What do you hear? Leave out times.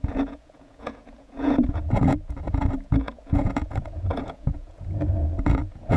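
Muffled water sloshing and splashing just under the surface, heard through an underwater camera housing.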